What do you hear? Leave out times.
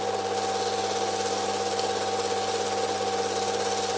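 Steady mechanical whirring of a film projector running, a constant hum with a hiss above it that does not change.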